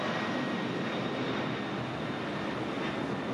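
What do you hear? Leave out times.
Boeing 767-300ER freighter's twin turbofan engines at takeoff power.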